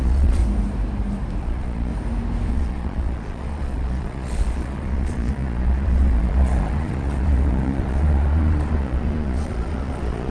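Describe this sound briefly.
Steady low rumble of city traffic from the streets below, with a few faint clicks over it.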